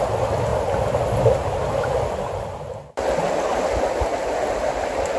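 Creek water flowing, a faint steady rushing wash; it cuts out for a moment a little past halfway and then resumes.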